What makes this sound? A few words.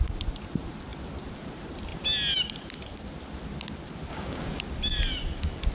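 bird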